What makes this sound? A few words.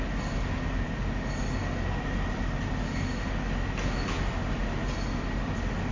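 machinery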